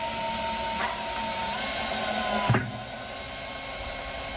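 Electric hand planer running on wood to smooth the surface: a steady motor whine with the rasp of cutting, a sharp knock about two and a half seconds in, and the motor winding down near the end.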